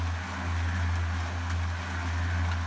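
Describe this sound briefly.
Drum concrete mixer running steadily, a loud, even, low hum from its drive motor with the drum turning.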